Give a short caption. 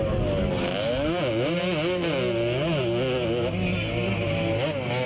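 Vintage 100cc two-stroke motocross bike engine heard from on board, revving hard, its pitch climbing and dropping again and again as the throttle is opened and closed and the gears are shifted.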